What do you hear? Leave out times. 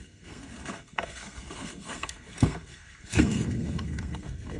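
Plastic headlight parts being handled and fitted together.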